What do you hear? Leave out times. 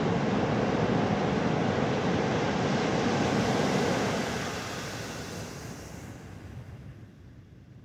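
Surf washing up a beach.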